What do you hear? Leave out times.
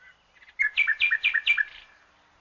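Small songbird singing in quick trilled chirps.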